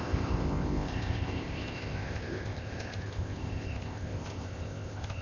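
Large-scale model freight train running past on garden railway track: a steady low rumble of wheels on the rails, with light clicking over the rail joints from about halfway through.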